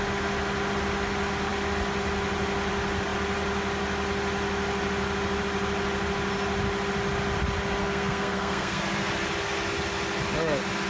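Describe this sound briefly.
Toyota Corolla's four-cylinder engine idling steadily with a constant hum, with a few light handling clicks.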